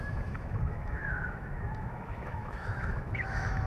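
Wind on the microphone and choppy water lapping, a steady low rumble, with a few faint short calls from the distance, about a second in and again near the end.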